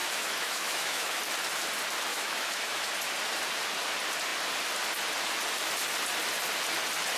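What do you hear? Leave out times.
Heavy rain pouring steadily.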